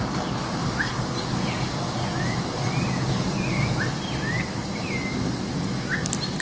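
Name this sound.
bird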